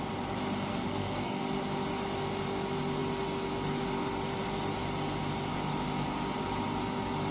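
Eight-head paper core polishing machine running steadily with its dust-extraction blowers: an even, loud machine whir and hiss with a constant hum.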